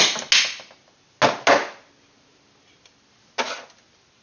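Hammer blows on a rust-frozen U-joint cap in a Ford Super Duty front axle shaft, struck to work the seized cap loose. There are two quick, sharp metallic strikes at the start, two more about one and a half seconds in, and a lighter knock near the end.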